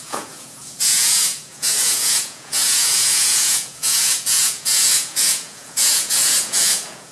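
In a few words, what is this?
spray can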